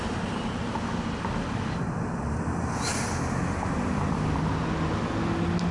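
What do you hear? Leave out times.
City transit buses' diesel engines pulling away and accelerating, heard in three separate takes.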